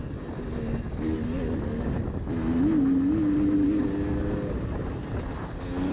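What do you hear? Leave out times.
Enduro dirt bike engine being ridden off-road, the revs rising and falling as the throttle is worked.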